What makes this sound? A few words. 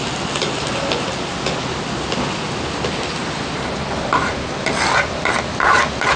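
frying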